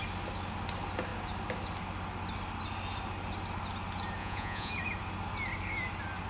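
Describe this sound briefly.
Minced aromatics sautéing in oil in a stainless-steel pot over a gas burner: a steady low hum under a soft crackle, with scattered faint high chirps.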